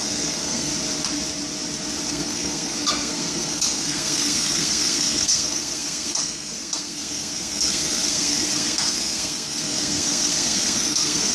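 Pumpkin and mushrooms sizzling in hot oil in a pan while being stir-fried, with a steady frying hiss and occasional sharp knocks of the spatula against the pan, over a steady low hum.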